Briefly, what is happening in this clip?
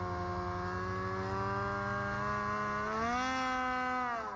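Snowmobile engine running and revving, its pitch rising and falling several times as it is ridden.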